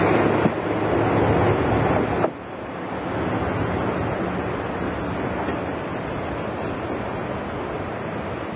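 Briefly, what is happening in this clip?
Kamioka Railway single-car diesel railcar passing close by.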